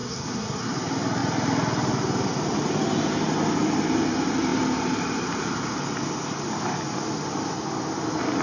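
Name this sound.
vehicle engine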